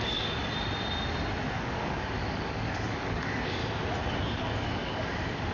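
Steady background hum of a city neighbourhood, like distant traffic, with a faint thin high whistle through the first second and a half and a small click about three and a half seconds in.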